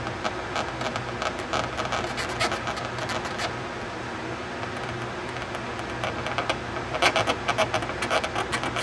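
Wooden toothpick scratching and picking dried white acrylic paint out of the engraved lettering on a black bakelite cabinet: a rapid run of small dry scratchy clicks, thinning out for a couple of seconds midway.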